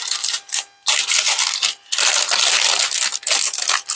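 Glossy wrapping paper crinkling as it is unfolded from a small package, in three stretches with short pauses about one and two seconds in.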